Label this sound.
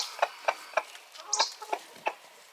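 chicken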